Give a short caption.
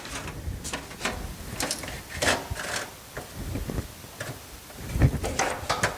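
Thin aluminum sheet being bent in a hand-operated sheet-metal brake and handled: irregular clanks, knocks and rattles.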